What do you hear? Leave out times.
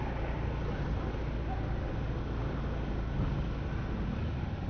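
Motorcycle engine running steadily while riding on a city street, with road traffic around it.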